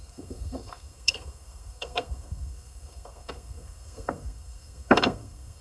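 Scattered light clicks and taps of hands working on battery cables and terminals in the excavator's battery compartment, the loudest a short cluster about five seconds in, over a faint low rumble.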